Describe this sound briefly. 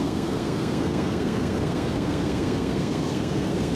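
Ocean surf breaking on a sandy beach.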